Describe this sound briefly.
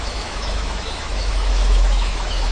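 Birds chirping on and off over a steady hiss.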